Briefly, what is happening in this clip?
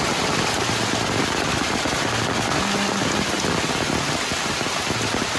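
Steady rain falling: an even hiss made of many small drop impacts that carries on without a break.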